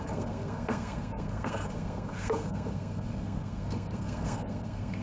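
A spoon stirring thin rice batter in a bowl, with a few light knocks of the spoon against the bowl, the loudest about two seconds in.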